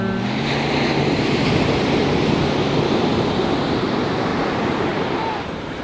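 Ocean surf breaking and washing up on a sandy beach, a steady rush of waves that eases off near the end.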